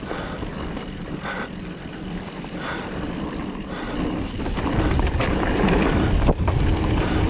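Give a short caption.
A mountain bike rolling fast down a dirt trail: tyres running over loose gravel and packed earth, with scattered clicks and rattles from the bike and wind rumbling on the microphone.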